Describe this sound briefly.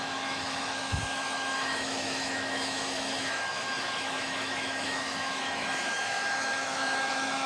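Handheld hair dryer blowing steadily, a continuous whooshing airflow with a steady motor hum.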